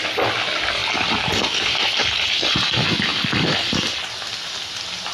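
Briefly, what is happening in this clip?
A pumpkin gharga (sweet puri) sizzling and bubbling in hot oil in a kadhai, with scattered crackles.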